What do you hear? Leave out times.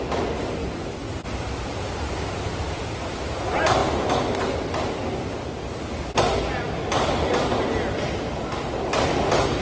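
Diving springboards knocking and rattling several times in an echoing indoor pool hall.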